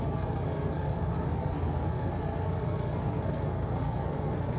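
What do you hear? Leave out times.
Detroit Diesel Series 60 diesel engine of an MCI D4000 coach, heard from the back seats inside the bus, running steadily with no change in pitch.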